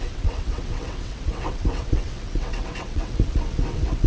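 Felt-tip marker writing on a sheet of paper: a series of faint, short scratching strokes as the letters are written out.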